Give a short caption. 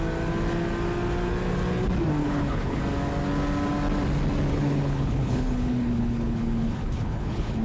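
BMW E46 M3's S54 3.2-litre inline-six engine driven hard, heard from inside the cabin.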